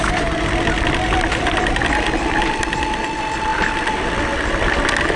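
Mountain bikes rolling over a rough dirt and gravel track: tyres crunching, with frequent rattling clicks and knocks from the bikes and loose stones under a low rumble. A thin steady whine runs through it and rises slightly in pitch about halfway.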